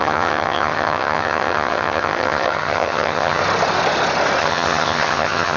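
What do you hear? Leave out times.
Scania R580's V8 diesel engine running at a steady low rumble.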